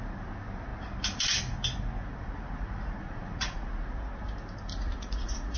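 A trapped young rat's claws scratching and clicking on the steel wire mesh of a cage trap as it climbs and tries to get out. Scattered sharp ticks, the loudest cluster about a second in, with a few more near the end.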